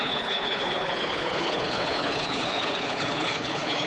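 Kawasaki C-1 transport jet flying past, its twin turbofans giving a steady loud engine noise with a high whine that slowly falls in pitch.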